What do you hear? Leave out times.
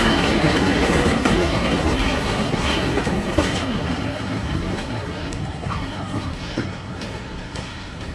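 Steam-hauled train of wooden passenger carriages rolling past on the rails, its wheels clicking over the rail joints.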